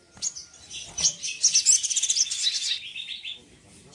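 Brown-throated sunbird (sogon) singing: a dense burst of rapid, high chirps and trills starting about a second in and lasting some two seconds, with a few sharp clicks before it and fainter chirps near the end.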